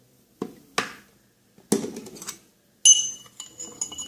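A few light knocks, then a metal teaspoon strikes a drinking glass about three seconds in, with a clear ringing clink and lighter clinks after it as the spoon goes in to stir the vinegar and baking-soda mixture.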